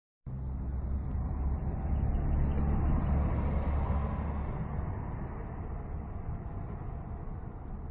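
Motor vehicle engine rumble with road noise. It starts suddenly, swells to its loudest about two and a half seconds in, then slowly fades, like a vehicle going by.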